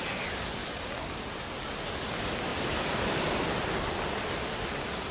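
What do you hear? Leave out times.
Small waves breaking and washing up a sandy beach.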